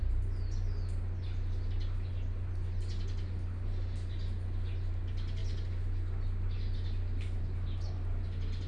永鎮廟, 壯圍鄉永鎮村 - In the temple
In the temple, Rainy weather, Traffic Sound
Sony PCM D50+ Soundman OKM II
Yilan County, Taiwan, 22 July 2014, ~10:00